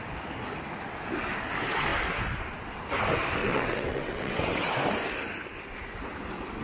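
Small waves washing up on a sandy shore, each wash of surf swelling and fading about every two seconds. Under it is a low rumble of wind on the microphone.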